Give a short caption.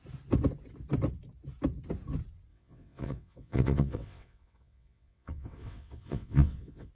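Two sharp knocks.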